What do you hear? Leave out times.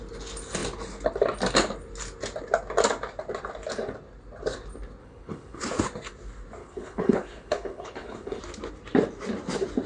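Unpacking noises from a cardboard box and its packaging.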